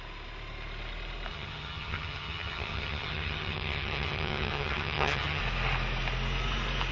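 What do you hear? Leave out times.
Isuzu D-Max's 1.9-litre common-rail diesel running at low revs while the truck crawls off-road, with tyres crunching over loose dirt and gravel.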